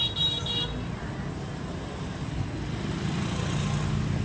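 Motor scooter engine running and approaching through a narrow alley, its low hum growing a little louder about three seconds in. A quick run of four short high beeps sounds in the first second.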